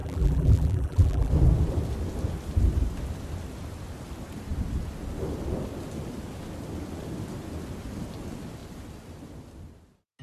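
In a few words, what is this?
thunderstorm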